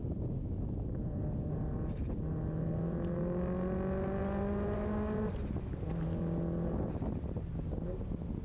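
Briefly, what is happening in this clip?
Performance car's engine and exhaust under hard acceleration: the revs climb in rising sweeps and drop back sharply several times, at gear changes or lifts.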